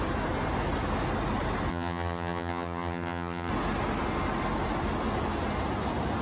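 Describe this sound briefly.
Steady, loud drone of the running machinery in a ship's engine room, with a low hum beneath it that stays even throughout.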